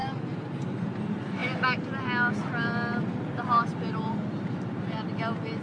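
Steady low rumble of a car's engine and road noise heard from inside the moving car, with voices talking over it at intervals.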